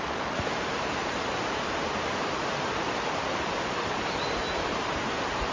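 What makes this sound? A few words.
stream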